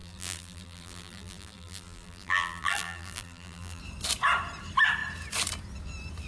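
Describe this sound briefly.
A dog barking in short pairs of sharp barks, a few times over, the loudest sound here. Between them, sharp snaps of a hand sickle cutting through green fodder stalks.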